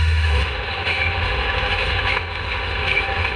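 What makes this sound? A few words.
motorcycle engine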